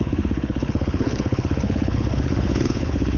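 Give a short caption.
Off-road dirt bike engine on slow, technical rocky trail, its revs rising and falling over and over as the throttle is worked, with scattered knocks and clatter from rock contact.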